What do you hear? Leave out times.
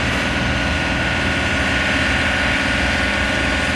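Steady engine and machinery noise, typical of a crane and heavy vehicles at work on a construction site.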